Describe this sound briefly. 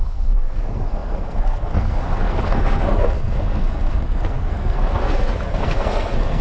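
Pickup truck driving on a gravel road: a steady low rumble with wind buffeting the microphone.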